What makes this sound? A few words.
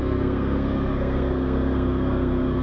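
ATV engine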